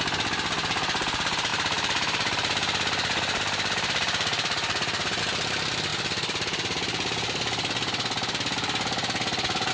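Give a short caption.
Single-cylinder diesel engine of a công nông farm cart running with a fast, hard pounding beat as it hauls a load of rice sacks.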